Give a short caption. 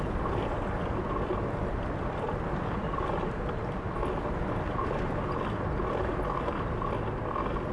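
Steady rush of wind and road noise on a body camera worn by a cyclist riding a Citi Bike through city streets.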